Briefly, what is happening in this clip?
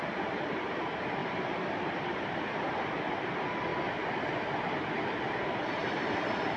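WAP-1 electric locomotive hauling passenger coaches slowly past as it departs.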